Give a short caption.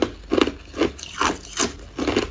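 A person biting and chewing hard clear ice.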